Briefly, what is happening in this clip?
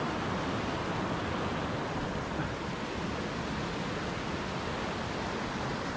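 Rushing water of a mountain stream: a loud, steady rush with no breaks.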